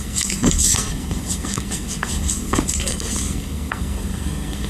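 Pen drawing lines on ruled notebook paper: faint, scattered scratches and taps of the pen tip, a cluster in the first second and a few more later.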